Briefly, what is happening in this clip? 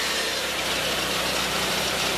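Lucas swingblade sawmill cutting lengthwise through a log: the mill's engine runs steadily under load while the circular blade saws through the wood.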